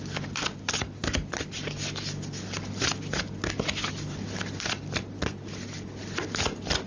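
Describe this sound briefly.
A deck of tarot cards being shuffled by hand: a long, irregular run of quick card snaps and slaps.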